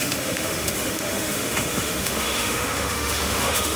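Steady low rumble of road traffic, with faint scattered light clicks.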